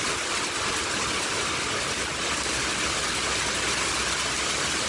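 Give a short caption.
Heavy rain pouring into a muddy, flooded puddle.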